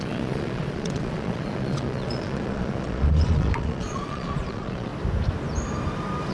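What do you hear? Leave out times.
Outdoor ambience: small birds chirping in short high calls over a steady low rumble.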